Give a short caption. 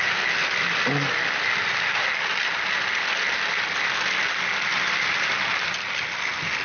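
Several battery-powered TrackMaster toy trains running together on plastic track: a steady whir of small electric motors and gears with wheels rattling over the rails.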